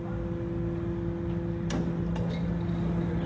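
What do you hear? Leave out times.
Car ferry's machinery running with a steady low drone while its bow ramp is raised.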